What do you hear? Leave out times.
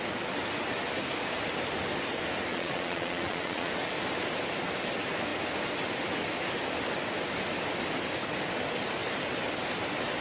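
Heavy rain pouring down, a loud, steady rushing hiss.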